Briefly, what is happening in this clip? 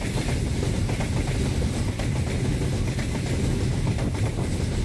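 Coal train of steel open-top gondola wagons rolling past on a curved track: a steady, loud run of steel wheels on the rails.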